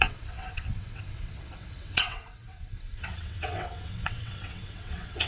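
Aviation snips cutting notches in white metal trim: a string of sharp clicks and snips, the loudest about two seconds in, over a low steady rumble.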